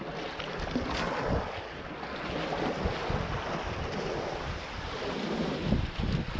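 Small waves washing and splashing at the shoreline close to the microphone, with wind buffeting the mic.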